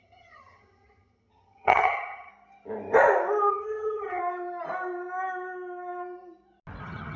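Samoyed howling: a sharp yelp about one and a half seconds in, then one long, slightly wavering howl of about four seconds with a brief break in the middle. Near the end the sound cuts to a steady hiss.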